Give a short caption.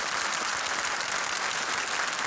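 Studio audience applauding: a steady, sustained round of clapping, as heard on a 1950 radio transcription disc recording.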